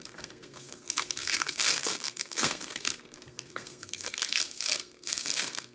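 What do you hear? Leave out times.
Foil trading-card pack wrappers crinkling and tearing as they are ripped open by hand, again and again.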